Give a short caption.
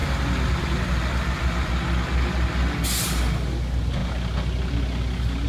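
Renault 6x6 military truck's diesel engine running with a steady low rumble as the truck descends a steep dirt slope.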